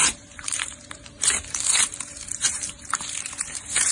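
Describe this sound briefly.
Hands squeezing, stretching and pressing foam-bead slime, giving a dense, irregular stream of sharp crackles and pops as the beads and air pockets burst.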